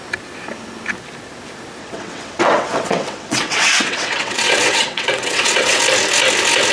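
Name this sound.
drill press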